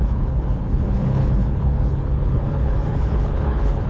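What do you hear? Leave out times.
BMW Z4's engine running while the car is driven, heard with steady road and wind noise.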